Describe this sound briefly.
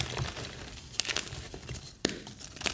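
Hands squeezing and crumbling soft blocks of gym chalk into powder.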